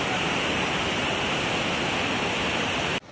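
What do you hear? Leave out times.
Rushing water of a rocky waterfall cascade in flood, a loud steady hiss of muddy water pouring over rocks.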